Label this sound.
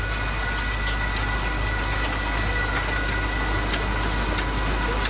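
train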